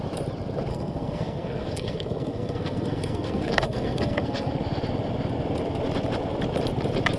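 Yamaha R15 V2.0 motorcycle rolling slowly over a rough cobbled road: its single-cylinder engine runs with a choppy rumble, and scattered clicks and knocks come as the tyres and bodywork jolt over the stones.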